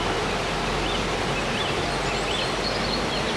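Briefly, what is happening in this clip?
Steady outdoor background rush with small birds chirping.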